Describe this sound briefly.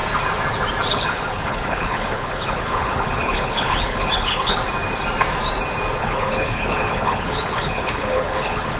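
Forest ambience: a steady high-pitched insect drone with many short bird chirps and calls scattered over it.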